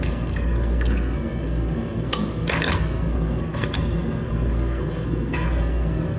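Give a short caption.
Live blue swimmer crabs and handling hands knocking and scraping against a stainless steel pot: an irregular scatter of sharp clicks and clatters of shell and claw on metal. A steady low hum runs underneath.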